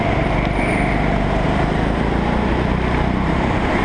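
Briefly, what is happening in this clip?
Go-kart engine running under throttle, heard onboard the kart. Its pitch rises and falls slowly as it speeds up and slows through the corners.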